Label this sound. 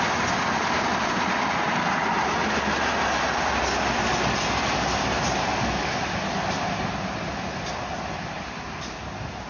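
passenger train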